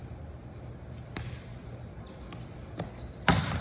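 A volleyball being struck and bouncing on a hardwood gym floor, with a couple of lighter knocks early and the loudest smack near the end, echoing in the hall. A brief high squeak comes about a second in over a steady low hum.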